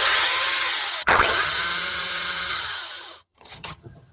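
Makita DUC353 battery chainsaw's electric motor revving in two runs, its whine sweeping up as it spins up and down as it winds down, with a short break between them; the second run dies away about three and a half seconds in. Quieter footsteps on a dirt path follow near the end.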